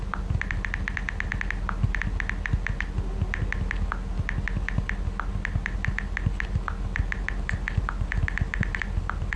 iPhone Texting, Remastered
Special S/O to Apple, iPhone!
iPhone Texting, can't get more juicyy! If you wanna credit, credit --> Apple, iPhone!
My two nieces, two Tiktokers, came by and sat on the sofa in my room. They both got iPhone and they were texting their friends, so I took the opportunity to record summ !!
We all tried to be as quiet as possible during the recording...!
If you enjoyed the sound, please STAR, COMMENT, SPREAD THE WORD!🗣 It really helps!
phone, keyboard, iphone, type, smart, text, typing, chill, mobile, relaxing, couch, friends, smartphone, texting